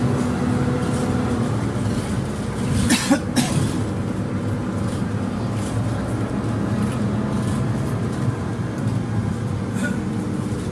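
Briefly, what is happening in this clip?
City bus heard from inside the passenger cabin while driving: a steady engine hum with road rumble.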